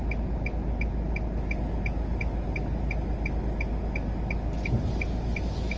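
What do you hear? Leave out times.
Car engine idling with a steady low rumble inside the cabin.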